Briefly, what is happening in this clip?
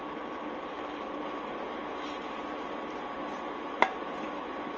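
Steady background hum with a few sharp tableware clicks while someone eats pizza at a table.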